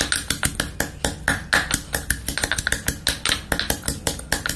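Kitchen knife chopping quickly on a cutting board, a fast run of sharp clicks at about eight to ten strokes a second.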